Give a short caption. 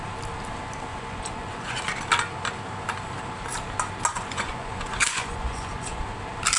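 Close-up eating sounds.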